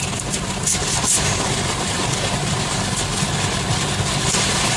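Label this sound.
yarn handling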